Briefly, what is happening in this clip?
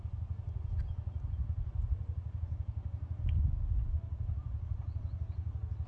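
Wind rumbling on the microphone as a steady, fluctuating low roar.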